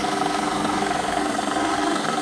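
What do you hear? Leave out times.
Scroll saw running and cutting 10 mm birch plywood.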